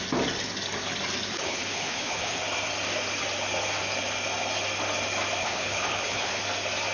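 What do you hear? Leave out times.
Kitchen tap running steadily into a stainless-steel sink as a pan is washed under it, with a few sharp knocks of things handled in the sink.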